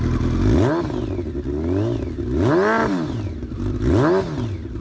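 Kawasaki ZX-12R's inline four-cylinder engine, stationary, revved in quick throttle blips about once a second. Each blip rises and falls in pitch through an aftermarket slip-on exhaust.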